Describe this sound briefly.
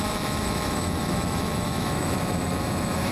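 DJI Phantom FC40 quadcopter's four motors and 9450 propellers buzzing in flight, heard from the camera carried on it: a steady whine of several close pitches that waver as the drone manoeuvres, over a constant rumble and hiss.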